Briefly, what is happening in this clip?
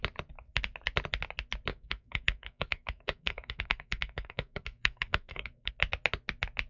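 Mechanical keyboard typing.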